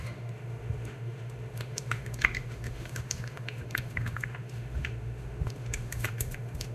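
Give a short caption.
Silicone spatula stirring thick fresh cream and condensed milk in a glass bowl: irregular wet squelching and light scraping against the glass, over a steady low hum.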